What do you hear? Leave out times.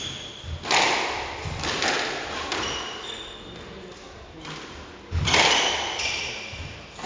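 Squash rally: the ball cracking off rackets and the court walls with echoing thuds at an uneven pace, and court shoes squeaking on the wooden floor between shots.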